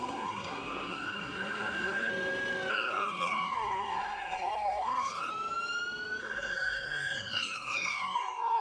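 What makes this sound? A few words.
siren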